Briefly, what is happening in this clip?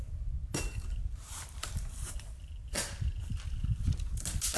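Knife chopping on a cutting board.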